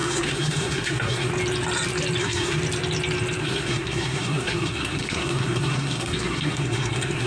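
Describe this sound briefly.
Eggs frying in hot oil in a stainless steel wok: steady sizzling with scattered pops and crackles, a few sharp clicks of a metal fork against the pan, and a steady hum underneath.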